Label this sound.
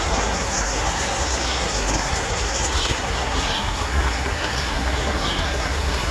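bird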